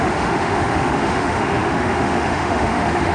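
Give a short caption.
Outdoor background ambience.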